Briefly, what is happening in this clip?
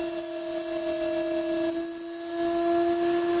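HILDA 400-watt rotary tool running at a steady high whine, its small end mill cutting brass in tool-post milling on a lathe.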